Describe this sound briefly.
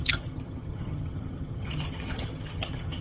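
Typing on a computer keyboard.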